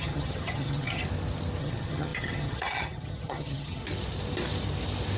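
Garlic, shallots, onion and sliced red chilies sizzling in oil in a metal wok as a metal spatula stirs and scrapes them, with a few sharp clinks of the spatula on the pan, the loudest about three seconds in. The aromatics are being fried until fragrant.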